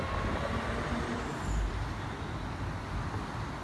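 Steady road traffic: cars and trucks passing on a busy highway, a continuous low rumble.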